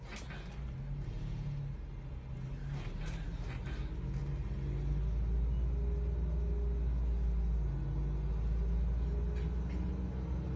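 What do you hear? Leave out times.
City bus engine and road rumble heard from inside the passenger cabin.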